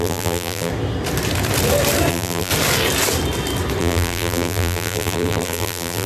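Clear plastic packaging around a folded saree crinkling and rustling in irregular bursts as it is handled and pressed flat by hand, with one sharp crackle about three seconds in.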